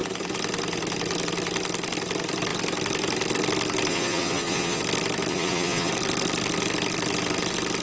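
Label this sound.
Stirling engine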